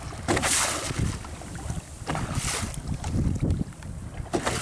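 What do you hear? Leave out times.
Wind rumbling on the microphone and sea water washing against the hull of a small open fishing boat.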